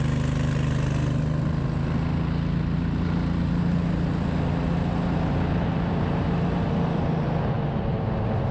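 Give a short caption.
Homemade off-road go-kart's 670 engine running steadily under way.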